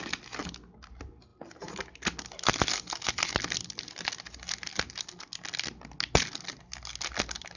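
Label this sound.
card pack wrapper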